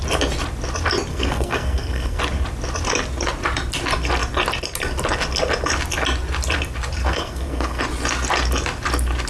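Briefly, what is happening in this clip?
Eating sounds of a person having instant ramyeon: wet chewing and slurping of noodles and broth, with many small irregular clicks of metal chopsticks and a spoon against an aluminium pot.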